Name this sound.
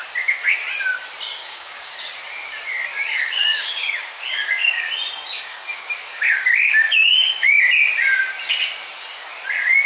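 bird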